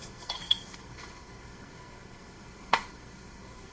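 A few faint light clicks, then one sharper click about three seconds in, from handling a Crosman air pistol's metal tube and the homemade sandpaper-wrapped polishing tool inside it.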